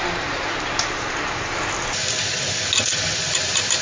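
Ghee spooned into a hot non-stick kadhai and spread with a spatula: a faint hiss, then a few sharp clicks of the utensil knocking against the pan from about three seconds in.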